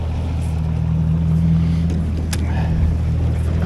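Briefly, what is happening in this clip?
Small boat's motor running steadily at low trolling speed, a steady low hum.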